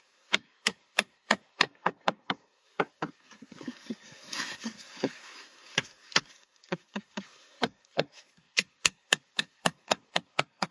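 A hand tool striking wood in quick, regular blows, about three to four sharp knocks a second, with a short break in the middle filled by softer scraping noise.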